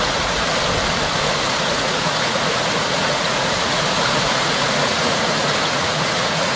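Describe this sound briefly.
Mountain stream flowing, a steady even rush of water over stones.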